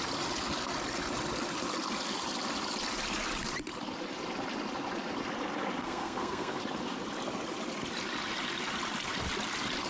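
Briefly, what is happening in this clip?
Small mountain stream running over rocks, a steady rush and trickle of water.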